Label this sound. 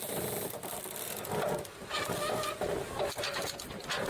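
winch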